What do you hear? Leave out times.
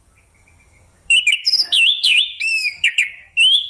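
Orange-headed thrush (anis merah) singing in four loud bursts of rapid, varied whistled phrases, with faint chirping between the bursts.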